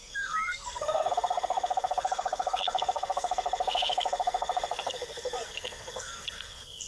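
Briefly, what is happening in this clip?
Forest soundscape: assorted bird chirps and falling whistles over a steady, high insect drone.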